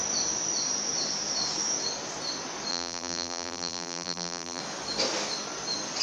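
Insect chirping steadily, about two to three short high chirps a second, over a steady high-pitched buzz. Two brief soft knocks come near the end.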